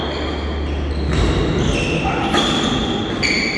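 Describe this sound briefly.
Badminton rally.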